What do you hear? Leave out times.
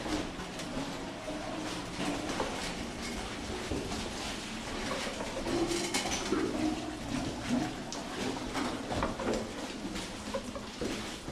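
Loaded mine ore car rolling along the tunnel rails, its steel wheels clattering and knocking over the track in a steady rumble.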